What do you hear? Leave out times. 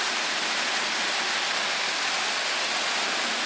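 Several electric toy trains running at once on three-rail tinplate track: a steady, even noise of metal wheels on the rails and the locomotives' motors, with no pauses or changes.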